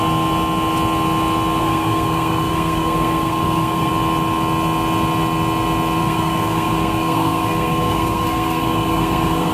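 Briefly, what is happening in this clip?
Boeing 737 jet engines heard from inside the passenger cabin during the climb after takeoff: a loud, steady drone with a steady whine on top.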